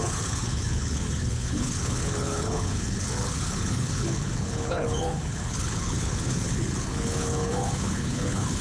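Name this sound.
motorcycle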